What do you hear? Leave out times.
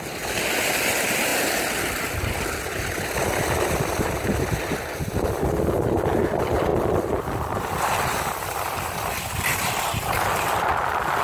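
Skis hissing and scraping over packed glacier snow during a descent, with wind rushing over the microphone.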